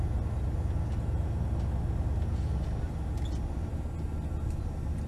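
Semi truck's diesel engine running as the truck rolls slowly, heard from inside the cab as a steady low rumble.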